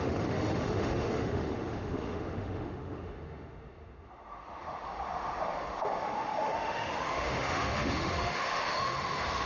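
Long Island Rail Road train passing: the rolling rail noise fades over the first few seconds, then builds again as a train approaches, with a sharp click about six seconds in and thin squealing tones.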